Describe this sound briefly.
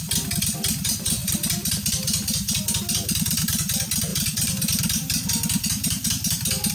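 Honda Shadow Ace V-twin motorcycle engine running steadily near idle. It is fed by a custom single carburetor whose new main and idle jets are being tuned.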